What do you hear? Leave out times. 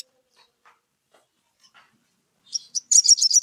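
Olive-backed sunbird singing: two fast, high trills of rapidly repeated notes.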